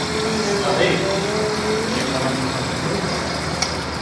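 Cutaway motorcycle engine model being turned over mechanically, a steady whirr of its exposed gears and shafts, with faint voices behind it.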